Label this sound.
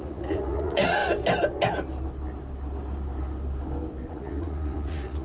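cough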